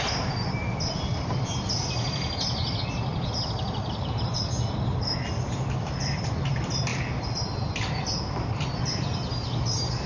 Lake Merritt, Oakland, CA, USA - Dawn Chorus, Lake Merritt Bird Sanctuary
The Bird Sanctuary at Lake Merritt in Oakland, California from Dawn Chorus starting at 5:34am to roughly 6:20am. The recording was made with a pair of Lom Usi Pro microphones in X/Y configuration mixed with Sound Professionals SP-TFB-2 in-ear binaural mics.
Alameda County, California, United States, 1 May 2021